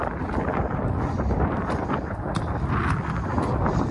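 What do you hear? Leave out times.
Wind buffeting the microphone.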